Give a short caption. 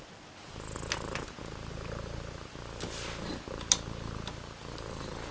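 Scattered sharp clicks and taps of a hex key, screws and plastic suspension parts being fitted to a wooden scale-model truck chassis, over a steady low rumble.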